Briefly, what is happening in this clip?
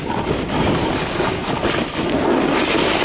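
Wind rushing over the microphone of a camera carried by a skier descending a slope, mixed with skis hissing and scraping over the snow.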